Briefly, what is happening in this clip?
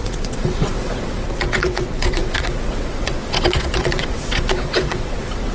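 Typing on a computer keyboard in quick bursts of keystrokes with short pauses between them, over a steady low hum.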